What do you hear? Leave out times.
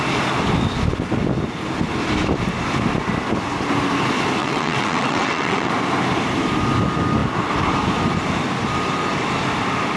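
Caterpillar 992G wheel loader's V8 diesel running hard under load, a steady loud rumble, as the machine lifts its bucket and loads a haul truck.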